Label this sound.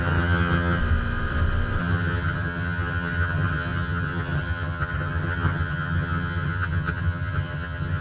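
side-by-side engine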